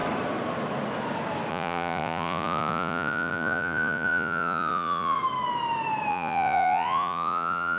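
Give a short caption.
Fire truck siren wailing on a responding engine: the pitch climbs and falls slowly.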